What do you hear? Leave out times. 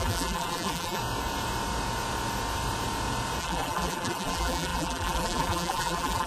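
Steady hiss with a thin, steady high whine through it: room tone and self-noise of a camcorder's microphone in a quiet room, with no distinct event.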